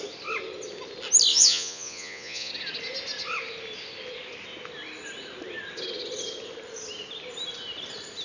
Soundscapes > Nature
Ambient soundscape of a Polish forest. Recorded in Poland, this track features various birdsong and natural background sounds typical for a forest environment. No human noise or mechanical sounds. Effects recorded from the field.